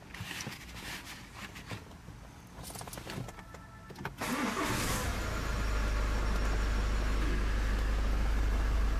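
Ford Kuga engine cranked and started about four and a half seconds in, catching at once and settling into a steady idle. Before that there are only a few light clicks and taps.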